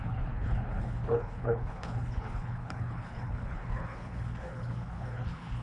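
A dog barking twice in quick succession, short yips about one and a half seconds in, over a steady low hum, with faint high bird chirps scattered throughout.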